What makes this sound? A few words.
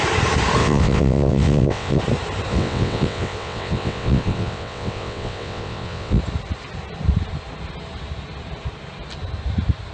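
train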